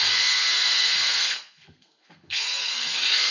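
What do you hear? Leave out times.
Electric miter saw cutting 2x4 lumber.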